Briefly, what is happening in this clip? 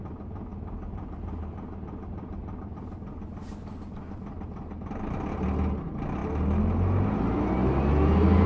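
Leyland 0.510 8.2-litre turbodiesel engine of a Leyland National Mk1 single-deck bus, heard from on board while driving.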